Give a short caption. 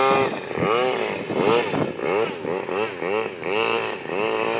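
Radio-controlled airboat's small engine and air propeller running out on the water, its pitch rising and falling over and over as the throttle changes and the boat turns.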